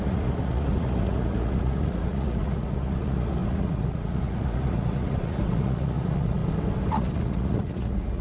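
Cessna 182 Skylane's piston engine and propeller running steadily, heard from inside the cabin with wind noise, through the landing flare. About six and a half seconds in there is a brief chirp, the tyres touching down on the runway.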